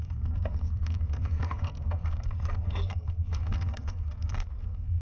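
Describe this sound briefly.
Mountain bike riding fast over a forest dirt trail, heard from a camera mounted on the bike or rider: a loud, steady low rumble of wind and vibration on the microphone, with frequent rattles and clicks as the bike goes over roots and bumps.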